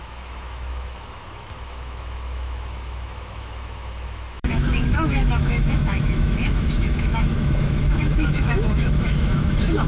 Soundscapes > Indoors
Inside Airplane, Bangkok, Thailand (Feb 20, 2019)
Recording from inside an airplane arriving in Bangkok. Includes engine hum, cabin noise, and muffled announcements.
airplane, ambient, Bangkok, cabin, engine, flight, interior, Thailand, transport, travel